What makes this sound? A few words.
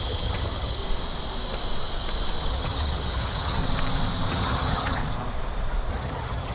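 insects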